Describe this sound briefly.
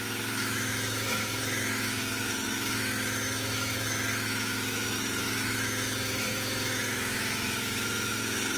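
Power drill spinning a sharpening-stone attachment against the edge of a lawnmower blade: a steady motor hum with a grinding hiss as the stone is worked back and forth along the edge.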